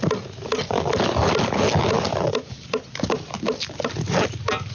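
Sharp, irregular snapping and rustling, two or three snaps a second, as hands pull the stems off fresh red chilies.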